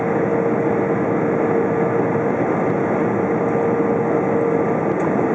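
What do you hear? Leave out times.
Cabin noise of an Airbus A320 airliner on final approach: a steady roar of engines and airflow over the wing, with a steady hum that dips slightly in pitch a couple of times as the engine power is eased.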